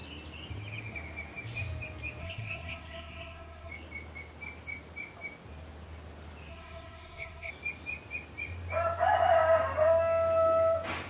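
A rooster crows once, a long call of about two seconds near the end. Before it, a small bird sings short runs of quick, high, repeated chirps.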